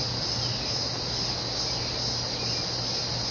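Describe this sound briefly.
Chorus of insects such as crickets, a steady high-pitched shrilling with a faint regular pulse, over a low steady hum.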